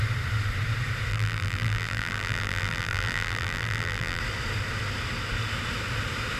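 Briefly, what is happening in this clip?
Wind rushing over a camera microphone carried by a flying paraglider.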